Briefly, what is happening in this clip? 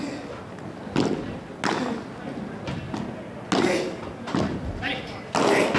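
Padel ball struck back and forth in a rally.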